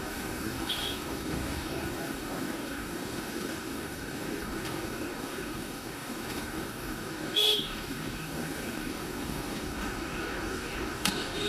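Busy street ambience: a steady rumble of passing traffic over deep-frying oil bubbling in a large wok, with a brief high-pitched horn toot about seven seconds in and a sharp click near the end.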